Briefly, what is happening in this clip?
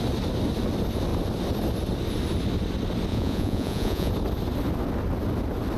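Wind buffeting the microphone of a camera mounted outside a moving car, over the steady rumble of the car on the road.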